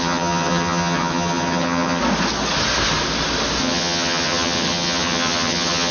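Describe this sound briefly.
Steady mechanical drone of commercial dish-room machinery running.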